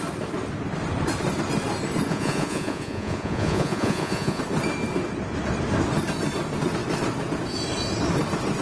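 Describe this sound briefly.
Freight train of hopper cars rolling past steadily, its wheels clicking over the rail joints, with short high wheel squeals now and then.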